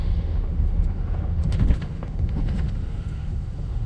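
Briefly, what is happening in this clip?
Pickup truck driving slowly on a gravel road, heard from inside the cab: a steady low engine and road rumble with light tyre noise on the gravel.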